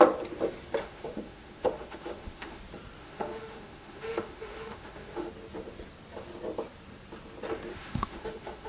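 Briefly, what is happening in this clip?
A bladed hand tool paring wood in short, irregular scraping strokes, trimming the recess for a lock's brass plate a little at a time until it sits flush.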